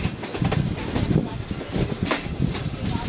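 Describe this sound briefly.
Diesel-hauled passenger train running at speed, heard from the open door of the coach behind the locomotive: steady running noise with wheels clattering over the rail joints.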